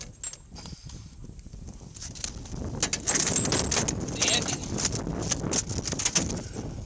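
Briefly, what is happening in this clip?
Small northern pike being lifted from the water and flopping in an aluminium boat.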